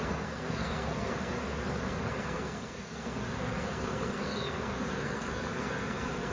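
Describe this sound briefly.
A large mass of honeybees buzzing steadily around open nucleus hives.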